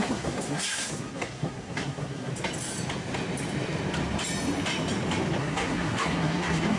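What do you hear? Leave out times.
A steam saddle-tank locomotive running past hauling a freight train of flat wagons and goods vans.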